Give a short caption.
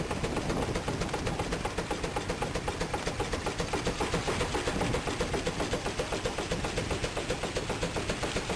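Single-cylinder steam traction engine working hard under the load of a belt-driven threshing machine: rapid, even exhaust beats with the clatter of its crosshead and valve gear.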